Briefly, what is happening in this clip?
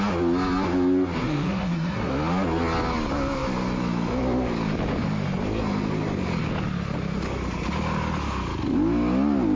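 Dirt bike engine, heard close up from the bike, revving up and down over and over as the throttle is opened and shut.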